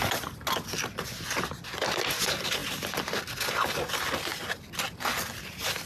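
US paper banknotes rustling and flicking as they are pulled from a clear plastic binder envelope and handled, with crinkling of the plastic sleeve; a louder rustle comes about two seconds in.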